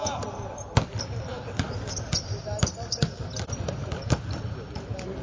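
Several basketballs bouncing on an indoor court, irregular sharp bounces several times a second, echoing in a large empty arena. Players' voices are heard among them.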